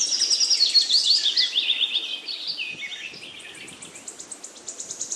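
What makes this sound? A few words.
bird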